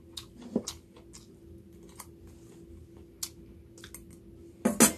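A person eating quietly at a table: scattered soft clicks and taps of chewing and of chopsticks or a spoon on dishes, over a faint steady hum, with a louder clatter about four and a half seconds in.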